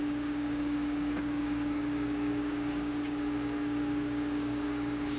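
A steady machine hum at one constant pitch, with a brief light rattle near the end.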